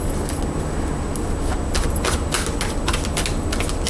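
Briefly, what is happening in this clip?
Tarot cards being shuffled and handled, heard as a scatter of light clicks and flicks.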